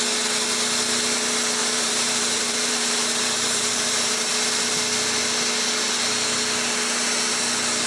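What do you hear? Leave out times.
Router table's router running steadily with no cut being made: a continuous machine hum with steady tones.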